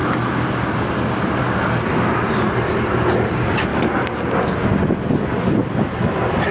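A car engine running steadily without revving, mixed with outdoor traffic noise.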